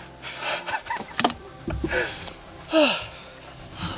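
Short, breathy hushed voices of people, several quick exhalations or whispered exclamations whose pitch falls, along with rustling and a couple of low thumps as they move through the forest.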